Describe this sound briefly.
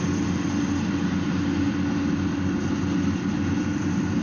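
Kubota PRO75G rice combine harvester running steadily under working load, its 75-horsepower four-cylinder diesel engine giving a constant low hum.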